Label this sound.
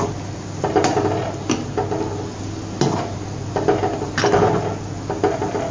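spatula stirring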